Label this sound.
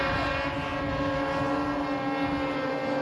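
snowmobile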